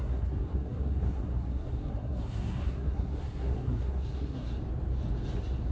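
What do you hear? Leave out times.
Interior sound of a KiHa 40 diesel railcar under way: a steady low rumble of its diesel engine and wheels running on the rails.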